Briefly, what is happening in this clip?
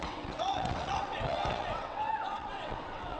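Several people in the crowd shouting over one another with raised voices, and a few dull thuds from the fighters' bodies against the cage and the padded mat as they clinch.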